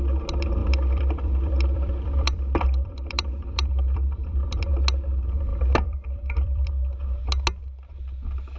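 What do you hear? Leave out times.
Motorbike engine running while riding through street traffic, under a heavy low rumble of wind and road noise on the mounted camera, with frequent sharp clicks and rattles.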